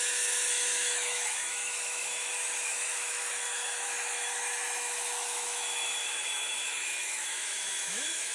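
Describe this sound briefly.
A Revlon handheld hair dryer, used without its nozzle attachment, switches on and runs steadily.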